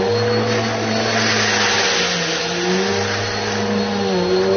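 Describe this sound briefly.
Bissell Helix Turbo upright vacuum running on carpet.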